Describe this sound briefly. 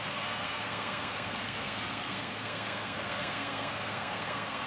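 Claas Lexion 560 combine harvester running steadily while threshing soybeans: engine and threshing machinery under load, a constant low drone with an even hiss over it.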